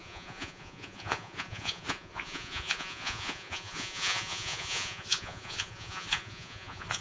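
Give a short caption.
Close-up eating of a burger topped with potato chips: faint, irregular crunches and mouth clicks of biting and chewing.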